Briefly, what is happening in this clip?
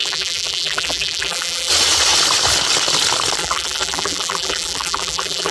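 Food sizzling in hot oil in a pan.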